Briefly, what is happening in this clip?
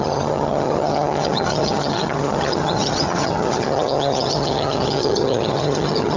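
Birds chirping over a quiet, steady outdoor background.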